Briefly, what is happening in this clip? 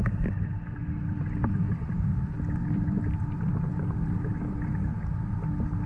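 Underwater ambience inside a large aquarium tank.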